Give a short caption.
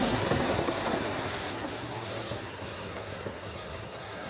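Boeing CH-47 Chinook tandem-rotor helicopter flying past low.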